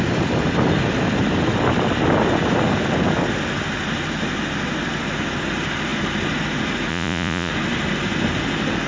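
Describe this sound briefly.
Train running across a bridge, heard from a carriage window.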